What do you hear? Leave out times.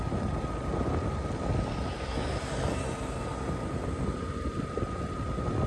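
Yamaha motorcycle cruising steadily at about 48 km/h: wind rushing and buffeting over the handlebar-mounted phone's microphone, with the bike's engine running underneath and a thin steady high-pitched tone.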